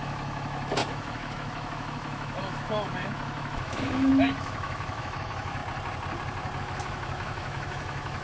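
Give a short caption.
A pickup truck's engine running steadily at low revs as it crawls over rock, with indistinct voices at times.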